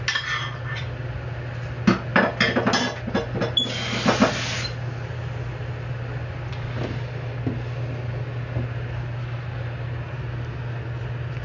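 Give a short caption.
Kitchen handling sounds.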